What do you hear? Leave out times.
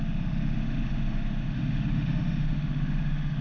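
Turbocharged Cummins NH-180 inline-six diesel of an International F-210D dump truck, running steadily under way, heard from inside the cab.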